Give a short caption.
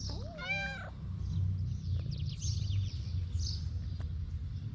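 A stray cat meowing over and over.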